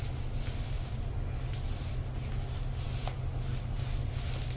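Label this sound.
sock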